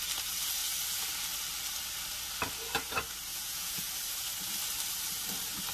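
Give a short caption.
Thinly sliced beef sizzling as it fries in a hot non-stick frying pan.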